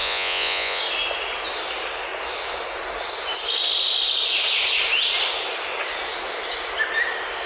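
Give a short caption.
Birdsong.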